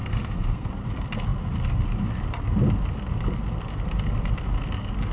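Car cabin noise while driving slowly in light rain: a steady low rumble of engine and tyres on the wet road, with faint scattered ticks.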